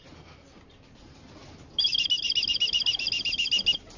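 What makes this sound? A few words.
pigeon wings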